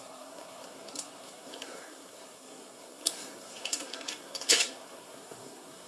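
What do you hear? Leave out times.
Small clicks and taps of drilled bone pieces, claws and metal pliers being handled while they are strung onto a cord.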